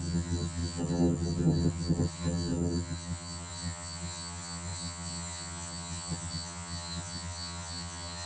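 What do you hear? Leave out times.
Insects chirping in a faint, even, rapidly repeating rhythm.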